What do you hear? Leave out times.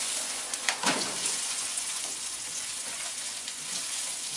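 Shrimp and potato pieces sizzling in sauce in a frying pan while being stirred with wooden cooking chopsticks, which knock against the pan now and then.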